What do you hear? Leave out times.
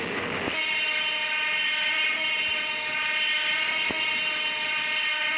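Philippine National Railways train sounding its horn.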